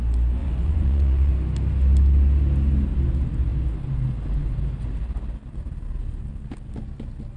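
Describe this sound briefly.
A motor vehicle's engine: a low rumble.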